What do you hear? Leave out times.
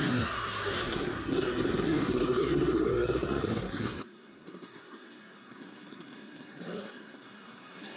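Two-stroke Yamaha dirt bike revving in repeated bursts, its engine pitch rising and falling, as the rider blips the throttle for a pivot turn and lifts the front wheel.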